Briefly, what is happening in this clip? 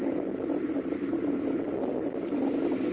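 Steady rushing noise of riding a bicycle along a paved road: wind on the microphone mixed with tyre and road noise, with no pitched engine sound.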